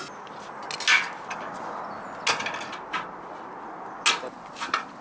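Sharp metallic clicks of hand metal snips working the edge of a painted sheet-steel flashing strip. There are four loud snaps a second or more apart, the loudest about half a second in, with lighter ticks between.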